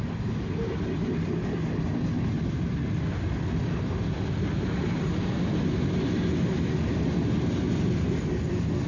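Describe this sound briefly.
Freight cars (tank cars, a boxcar and a lumber flatcar) rolling past close by, steel wheels running on the rails in a loud, steady low rumble.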